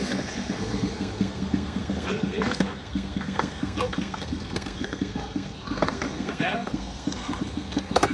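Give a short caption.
Skateboard wheels rolling on concrete with a steady rough rumble, broken by a few sharp clacks, with voices in the background.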